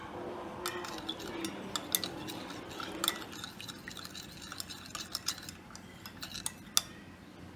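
Metal spoon stirring yeast liquid in a glass measuring jug, clinking and scraping against the glass again and again, with one sharper clink about six and a half seconds in.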